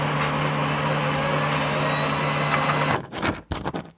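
A steady hiss with a low hum for about three seconds, which cuts off abruptly. Then short scratchy strokes begin: a marker pen writing on a whiteboard.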